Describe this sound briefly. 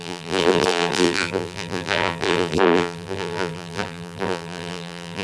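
A thin plastic jug being cut open by hand, the plastic crackling and clicking in irregular bursts with short pauses.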